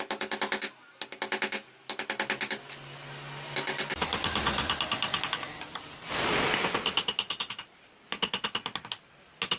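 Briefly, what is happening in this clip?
Small hand carving chisel cutting into wood.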